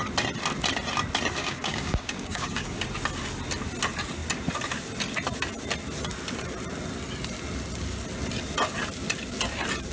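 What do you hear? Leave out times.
A long flat metal spatula repeatedly scrapes and strikes a metal frying pan as chicken and chopped vegetables are stir-fried, over a steady sizzle of frying oil.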